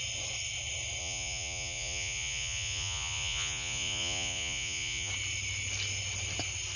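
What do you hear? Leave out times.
Evening chorus of crickets and other insects, a steady high-pitched trill.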